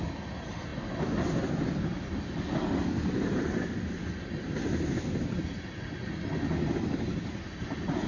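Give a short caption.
Freight train tank cars rolling past close by.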